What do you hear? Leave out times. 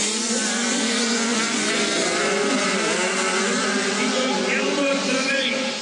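Several 85cc two-stroke racing motorcycles at full throttle on a grasstrack oval, their engines rising and falling in pitch as the riders accelerate, back off and slide through the bends.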